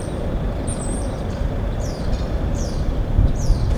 Soundscapes > Urban
Clocher Tour de L'Horloge MS - 2025 04 02 08h00 Rivesaltes
Subject : The bells in Rivesaltes, Date YMD : 2025 04 02 08h00 Location : 1 Rue du 4 Septembre Rivesaltes 66600 Pyrénées-Orientales, Occitanie, France. Hardware : Zoom H2N MS RAW mode. (I think I converted this recording in to MS stereo) Weather : Cloudy, with little to no wind. Processing : Trimmed and Normalized in Audacity. Notes : There's a street sweeper at the end there.